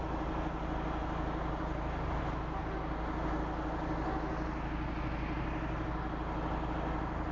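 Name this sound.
generator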